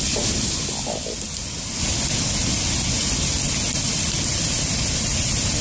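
Split-log wood campfire burning: a steady hiss with a few sharp crackles, two of them close together about three and a half seconds in.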